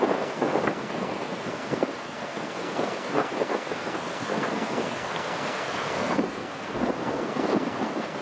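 Strong wind buffeting the microphone in gusts, over the wash of surf breaking in the shallows.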